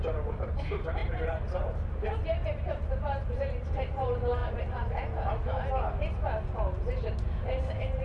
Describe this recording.
british motorcycle grand prix 2022 ... moto three qualifying two ... dpa 4060s on t bar on tripod to zoom f6 ...